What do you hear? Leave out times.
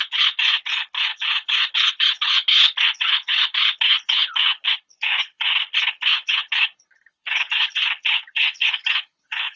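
Yellow-vented bulbul calls played as a bird-lure recording.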